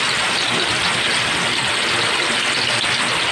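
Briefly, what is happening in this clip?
Eggplant omelette frying in hot oil in a wok.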